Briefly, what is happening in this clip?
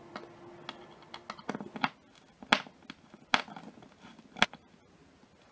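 Sharp, separate clicks and knocks of IKEA flat-pack parts, screws and a screwdriver handled against laminated particleboard panels during assembly, about seven in all.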